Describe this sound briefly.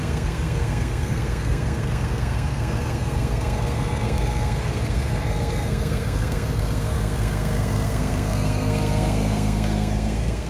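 Garden tractor engine running steadily.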